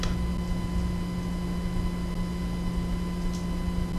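Steady low electrical hum with faint whine lines, with two faint clicks, one just after the start and one near the end.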